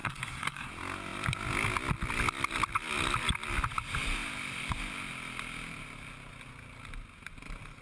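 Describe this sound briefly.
Dirt bike engine heard from a camera on the bike, revving up and down repeatedly as the rider goes around a motocross track, with wind buffeting and knocks on the microphone.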